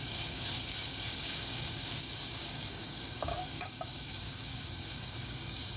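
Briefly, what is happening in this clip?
Minced garlic sizzling in olive oil in a pot.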